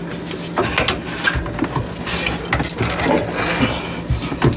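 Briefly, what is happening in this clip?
Rubber dishwasher drain hose being handled and worked onto a garbage disposal's inlet: rubbing and scraping, with scattered clicks and knocks of the hose and its metal clamp against the disposal.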